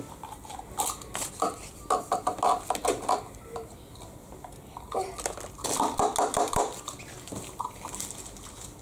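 Small plastic toy jar and its wrapper being handled and opened: scattered clicks and crinkles, with a quick run of sharp plastic clicks about six seconds in.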